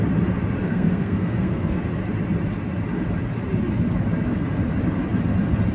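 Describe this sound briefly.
Steady engine and tyre noise heard from inside the cabin of a Fiat Fiorino van cruising along a highway, a low, even rumble.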